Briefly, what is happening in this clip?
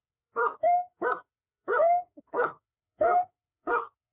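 Snipe calls played as a hunter's lure recording.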